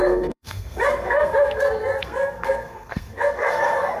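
A dog barking repeatedly: short barks in quick runs of about four a second, starting about half a second in, with a pause of about a second a little past halfway.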